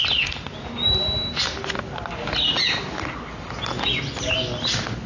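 Birds chirping off and on, with one short held whistle about a second in, over faint crinkles and small taps of a paper sheet being folded and creased by hand.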